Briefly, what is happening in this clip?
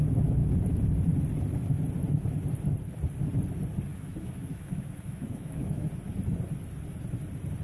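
Heavy rain pouring steadily during a thunderstorm, with low rolling thunder.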